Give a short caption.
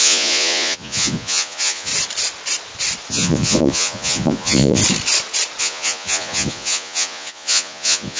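Aerosol spray-paint can hissing.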